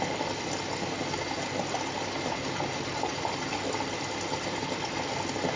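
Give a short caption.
Miele Novotronic W715 front-loading washing machine rinsing a double duvet: a steady sound of running, pouring water in the drum.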